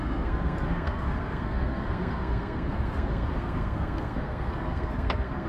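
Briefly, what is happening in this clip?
Indistinct voices of a crowd over a steady low rumble, with no single voice standing out.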